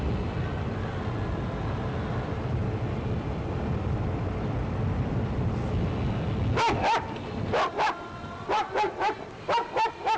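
A vehicle driving with a low, steady rumble, then a dog barks about ten times in three quick groups of two or three barks, starting a little past halfway.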